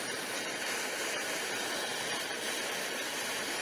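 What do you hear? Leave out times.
Steady hissing rush of a small oxyhydrogen torch flame, its gas enriched with acetone vapour, held on copper tubing while brazing.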